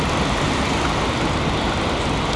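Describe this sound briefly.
Steady low rumble of vehicle engine and road noise, even throughout with no distinct events.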